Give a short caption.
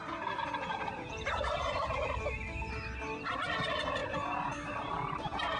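Wild turkey gobbling.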